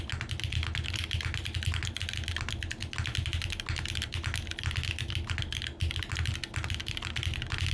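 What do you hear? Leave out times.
Continuous typing on a daji Trill60 custom 60% mechanical keyboard with broken-in, stem-lubed Cherry Hyperglide Black linear switches in an O-ring-mounted full aluminium plate, under GMK keycaps: a steady, fast stream of keystrokes without pause.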